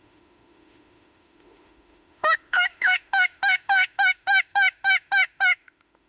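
Turkey call yelping like a hen: a run of about twelve evenly spaced, loud yelps, a little over three a second, starting about two seconds in and stopping a little more than three seconds later.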